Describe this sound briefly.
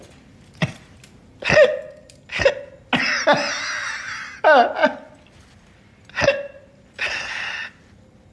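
A person's voice making short, separate hiccup-like bursts, several falling in pitch.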